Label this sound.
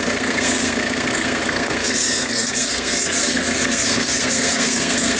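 ice scraper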